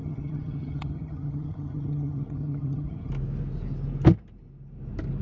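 Steady low mechanical hum of a running motor, with a few light clicks and one sharp knock about four seconds in as a cooler full of bottled water is opened and a bottle handled.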